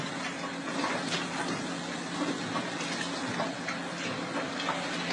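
Heavy diesel machinery, an excavator and dump trucks, running with a steady low hum, with scattered clicks and knocks over it.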